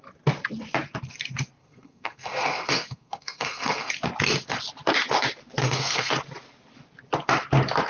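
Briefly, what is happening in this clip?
Packs of 2018-19 Upper Deck SP Authentic hockey cards being torn open by hand.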